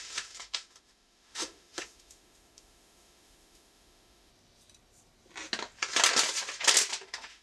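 Dry rustling and crinkling while sesame seeds and chopped green onion are scattered over prepared side dishes: brief bursts with two light clicks about one and a half seconds in, then a longer, louder spell of rustling near the end.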